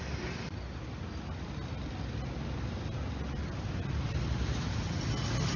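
Street traffic: vehicle engines idling and moving slowly in a queue, with a low engine rumble that gets louder over the last couple of seconds as a vehicle comes close.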